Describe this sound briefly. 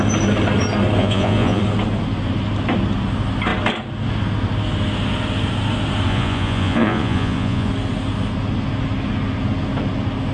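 Komatsu PC200LC-8 excavator's 6.7 L six-cylinder diesel engine running steadily.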